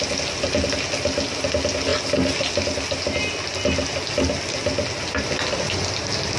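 Ginger-garlic paste sizzling and crackling in hot oil in a metal karahi as it is browned, stirred with a metal ladle that scrapes and taps against the pan a few times.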